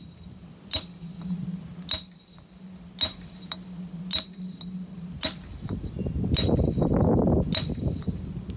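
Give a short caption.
Hand hammer striking a steel chisel held on a granite slab.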